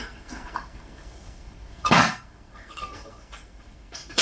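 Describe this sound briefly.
Several sharp knocks and clacks at irregular intervals.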